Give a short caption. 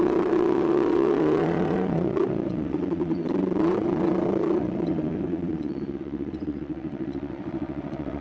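Motorcycle engine heard from the rider's seat while riding in traffic, its note rising and falling with the throttle.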